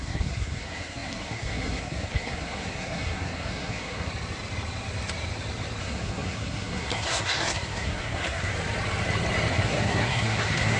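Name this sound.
truck engine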